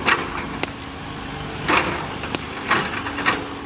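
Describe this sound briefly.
Caterpillar 320 hydraulic excavator running under load, its diesel engine and hydraulics giving a steady drone with a whine, while the bucket scrapes and clanks through soil and debris in repeated sharp knocks.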